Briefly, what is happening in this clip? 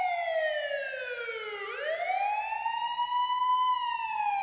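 Police wail siren.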